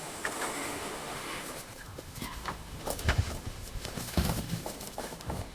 playground sounds, munich, lela
Munich, Germany, 17 November 2010, ~14:00